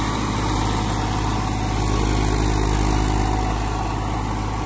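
Massey Ferguson 241 DI tractor's three-cylinder diesel engine running steadily under load as it pulls a seven-tine cultivator through the soil.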